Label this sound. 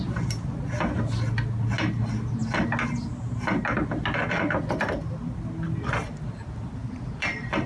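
cat claws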